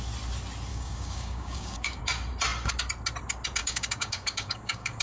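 Kitchen knife cutting a rolled wrap on a wooden cutting board: a quick, irregular run of sharp clicks and taps, several a second, that starts about one and a half seconds in and stops near the end, over a steady low hum.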